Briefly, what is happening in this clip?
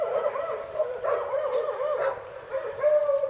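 Hunting dogs baying a hog.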